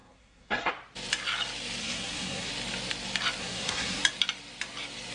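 Diced sweet potato tipped into a hot frying pan with a thump about half a second in, then sizzling steadily while a spoon stirs through the pieces, clicking and scraping against the pan.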